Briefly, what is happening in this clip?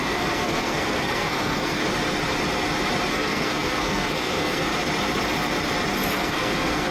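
Smart & Brown toolroom lathe started up at a higher spindle speed.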